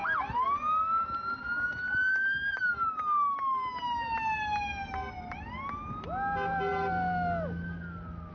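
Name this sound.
siren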